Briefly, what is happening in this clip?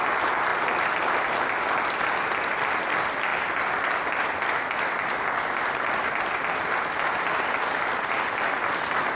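Audience applauding.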